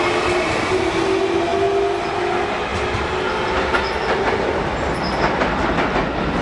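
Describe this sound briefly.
JR Shikoku 7200-series and 7000-series electric local train pulling out and accelerating past, its motors whining upward in pitch.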